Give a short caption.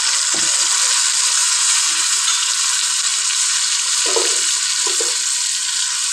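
Chicken and freshly added tomato juice sizzling in hot oil in a karahi, with a spatula scraping and knocking against the pan as it is stirred.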